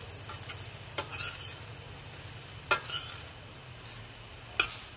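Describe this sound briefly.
Metal spoon stirring chicken and vegetables in a stainless steel skillet: scraping strokes and sharp clinks against the pan, with food sizzling over the burner.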